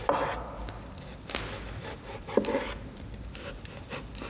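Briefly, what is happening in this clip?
Knife chopping food on a cutting board.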